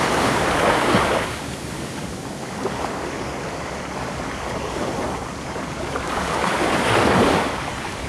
鹽寮漁港, Shoufeng Township - Small fishing port
Small fishing port, Very hot weather, Sound of the waves
Zoom H2n MS+ XY